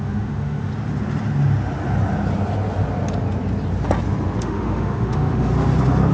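A motor vehicle engine running nearby, a low steady rumble that grows louder toward the end, with a few light metallic clicks of hand tools.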